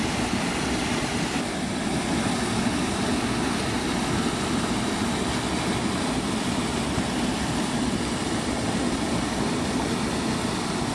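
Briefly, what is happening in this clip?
Steady rushing of fast-flowing rainwater runoff, poured over a small spillway into shallow water and streaming through the shallows.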